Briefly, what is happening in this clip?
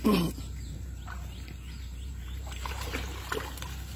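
Shallow muddy water being stirred by hands, with light splashing and trickling and a few faint knocks.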